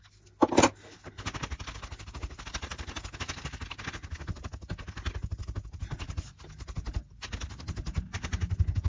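A quick, dense run of small crackling taps and rubs, many a second, from hands pressing and rubbing clear sticky tape against paper, after two louder knocks about half a second in.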